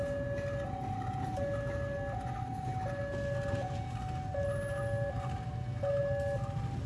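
Level-crossing warning alarm sounding a steady two-tone signal, a higher and a lower tone alternating about every three-quarters of a second. Under it runs the low rumble of an approaching diesel locomotive hauling a passenger train.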